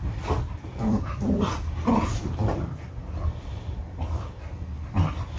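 A dog making short, scattered vocal sounds while moving about on a fabric couch, over a steady low air-conditioner hum.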